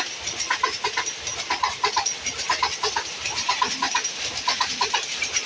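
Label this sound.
train wheels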